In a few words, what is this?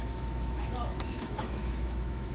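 item handling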